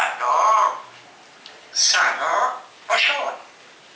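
African grey parrot vocalizing in three short bursts, the first about a second long, the next about two seconds in, and a brief last one just after three seconds.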